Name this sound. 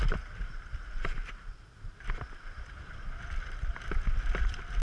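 mountain bike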